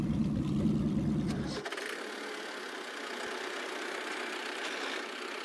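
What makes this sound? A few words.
engine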